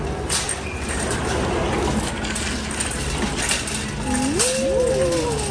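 Shopping cart rolling and rattling over a concrete store floor, with a few sharp clinks and a steady low hum underneath. A short rising-and-falling tone comes about four and a half seconds in.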